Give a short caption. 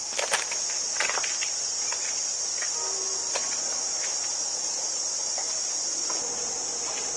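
Steady, high-pitched chorus of insects droning without a break.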